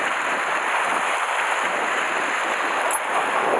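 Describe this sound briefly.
Steady rush of wind on the microphone mixed with surf washing against shore rocks.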